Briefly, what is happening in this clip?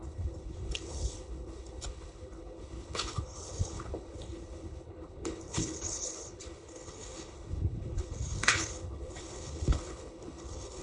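Handling of coloring-book paper pages and the phone: soft rustling and rubbing with scattered clicks and knocks.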